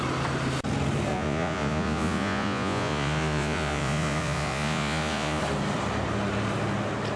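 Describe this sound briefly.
Street traffic: a motor vehicle's engine running close by.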